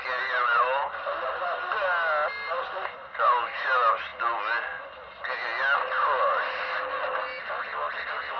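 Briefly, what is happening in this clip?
CB radio chatter: voices coming through a radio's speaker, thin and narrow-sounding over a noise floor.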